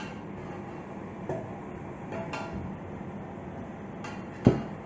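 Metal spatula clinking and scraping against a wok of frying onions, several separate strikes with the loudest near the end, over a steady hiss.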